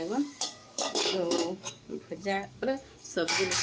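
Steel kitchen pots and utensils clinking and clattering, with a woman talking over them in short phrases.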